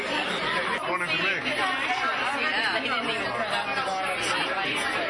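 Many people talking at once in a crowded room: a steady babble of overlapping conversations, with no single voice standing out.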